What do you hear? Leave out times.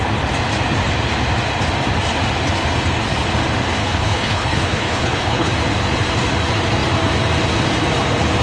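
Steady noise of a long rake of railway hopper wagons rolling past, wheels running on the rails.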